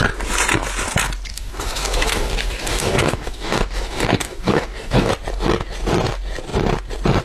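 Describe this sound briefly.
Shaved ice being crunched and chewed, a dense, continuous run of crisp crunches and crackles. Loose ice grains rustle as they are scooped from the tub.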